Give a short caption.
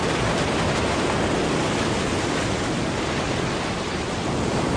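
Ocean surf.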